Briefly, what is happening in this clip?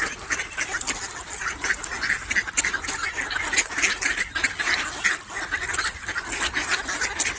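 A large flock of mallards on the water quacking and calling all at once, a dense, continuous din of overlapping voices.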